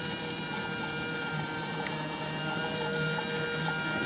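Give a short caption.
Small electric bilge pump motor running steadily with a hum of several steady tones.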